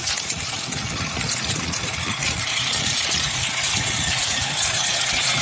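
Engine of a Polaris firefighting utility vehicle running steadily while its pump feeds the hose. A hiss grows stronger about two and a half seconds in.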